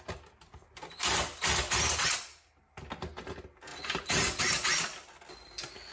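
Cordless drill-driver run in two bursts, about a second and about two seconds long, backing out the screws that hold the old sprinkler controller to the wall.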